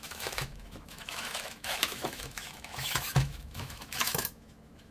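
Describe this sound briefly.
Plastic shrink-wrap being torn and crinkled off a 2019 Bowman Draft Super Jumbo box of baseball cards, with its cardboard lid being worked open.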